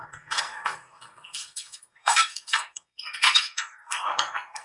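Scattered light clinks and taps, about a dozen short separate knocks, from small hard objects being handled.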